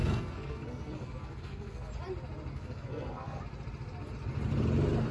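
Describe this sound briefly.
Go-kart engines running on the track, swelling and fading several times as karts pass, with voices in the background.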